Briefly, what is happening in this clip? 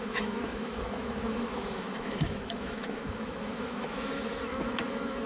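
Honeybee colony humming steadily from an open hive.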